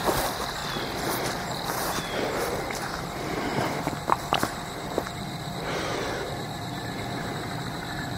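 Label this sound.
insects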